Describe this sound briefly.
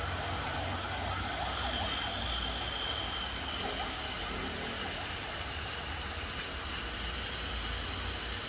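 Belt-driven pressure washer plunger pump and its electric motor running steadily under test with freshly replaced O-rings, a loud low hum.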